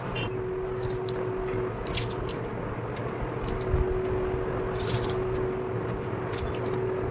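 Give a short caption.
Scattered light clicks and taps of wooden ice cream sticks being laid down and pressed together while glued, over a steady low background hum.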